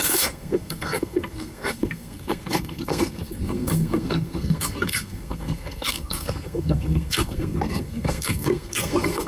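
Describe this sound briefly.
Close-miked chewing of pork adobo and rice: a dense run of wet, sticky mouth clicks and smacks.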